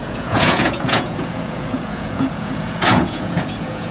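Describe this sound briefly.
Crawler excavator's diesel engine running steadily, with frequent sharp clanks and knocks as the machine works through brush and timber.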